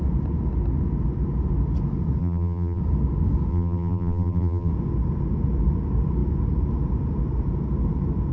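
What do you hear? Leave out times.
Steady low rumble inside a Boeing 737-800's passenger cabin with its engines running, with a faint steady hum above the rumble.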